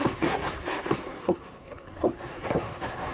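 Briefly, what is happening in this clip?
Stiff deck brush scrubbing the fibreglass cockpit floor of a sailboat to clear lichen grime. Quick, even back-and-forth strokes come first.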